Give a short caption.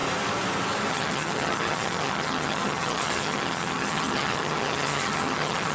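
Concrete mixer with pump running steadily: a loud, even machine noise with a constant hum.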